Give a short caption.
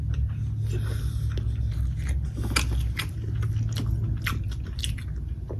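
Close-up chewing and biting of boneless fried chicken: wet mouth sounds with many short, sharp crunches and clicks. A steady low hum runs underneath.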